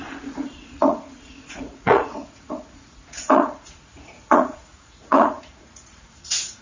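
A series of sharp knocks, roughly one a second and coming faster near the end, from a hand tool being worked on an International Harvester Model M 1½ hp engine during teardown.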